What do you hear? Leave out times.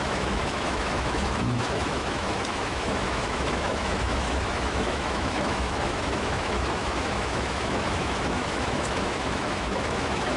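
Steady rain falling, an even hiss throughout.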